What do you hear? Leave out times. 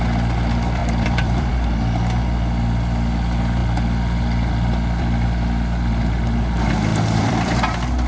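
Wacker Neuson 1404 mini excavator's diesel engine running steadily as the machine travels on its rubber tracks.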